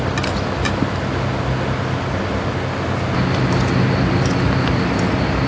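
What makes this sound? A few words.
cutlery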